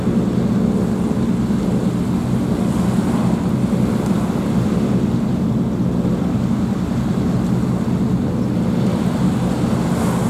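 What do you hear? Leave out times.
Steady low drone of a ship's engine, with waves washing and some wind on the microphone.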